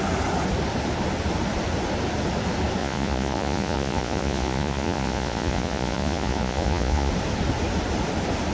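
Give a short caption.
Mountain stream rushing over rocks and shallow rapids: a steady, unbroken sound of flowing water.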